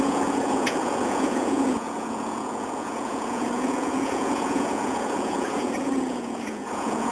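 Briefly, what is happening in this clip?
Engine running.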